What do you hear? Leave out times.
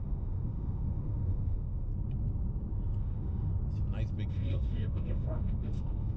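Car road and engine noise heard from inside the cabin while driving: a steady low rumble.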